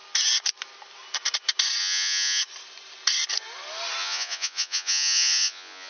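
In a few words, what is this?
hole saw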